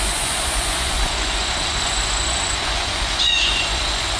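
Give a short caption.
Outdoor woodland ambience.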